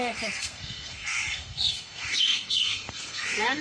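Birds calling in a few short, sharp bursts, including harsh crow-like caws.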